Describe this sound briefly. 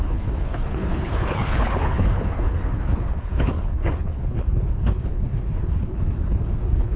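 Wind rushing over the microphone of a camera on a moving bicycle, over city traffic noise.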